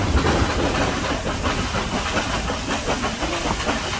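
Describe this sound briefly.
Nilgiri Mountain Railway steam train climbing a steep grade, heard from a carriage window: a steady hiss of steam and exhaust with a fast rhythmic beat, over wheel-and-rail running noise and a low rumble.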